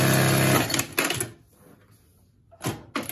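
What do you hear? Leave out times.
Consew 2206RB-14 direct-drive walking foot industrial sewing machine stitching fabric in two runs. Each run opens with slow, separate stitch clicks, the machine's soft start.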